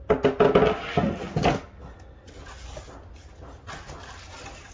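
Unpacking clatter: a wooden shelf board knocked and lifted out of its shipping box, with plastic wrap crinkling and cardboard and foam scraping. A loud burst of knocks and rustles in the first two seconds, then quieter rustling.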